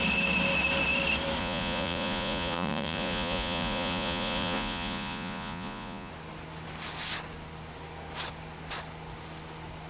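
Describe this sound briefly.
Smithy Granite combination lathe running under cut as the tool turns a 7-degree outside taper on a steel muzzle-brake blank, with a steady high whine over the motor hum.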